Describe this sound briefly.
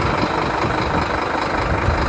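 Large diesel truck engine idling steadily, with uneven low rumbles coming and going over it.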